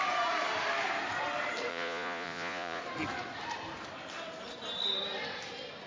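Gymnasium crowd noise between rallies: many spectators and players calling out and talking over one another, dying down over a few seconds, with a single thud about three seconds in.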